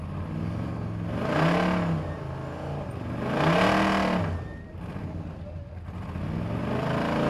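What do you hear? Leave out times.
Ultra4 rock-racing car's engine revving hard as it climbs boulders.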